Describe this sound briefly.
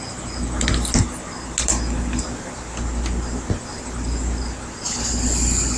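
A few sharp clicks.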